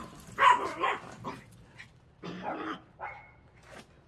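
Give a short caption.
A dog barking in a run of short barks.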